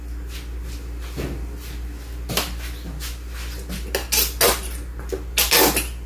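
Plastic squeeze bottle of yellow mustard being squeezed, spluttering out in several short, sharp spurts that grow stronger, the loudest near the end.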